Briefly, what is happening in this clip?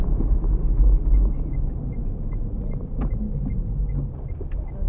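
Car driving on town streets, heard from inside the cabin: a low engine and road rumble that swells and eases with speed, with scattered light knocks.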